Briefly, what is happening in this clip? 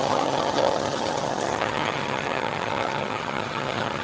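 Fendt Ideal combine harvesting corn with a 12-row Geringhoff chopping corn head: engine, threshing rotor and stalk-chopping header running together as a loud, steady mechanical rush.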